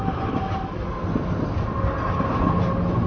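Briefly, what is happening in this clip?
Train running, heard from inside a passenger car: a steady rumble with a faint whine and occasional clicks, fading in and growing louder.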